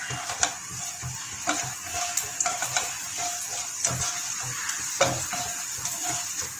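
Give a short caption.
Cashews frying in hot ghee in a nonstick pan: a steady sizzle that slowly grows louder, under scattered scrapes and knocks of a plastic slotted spatula stirring them against the pan.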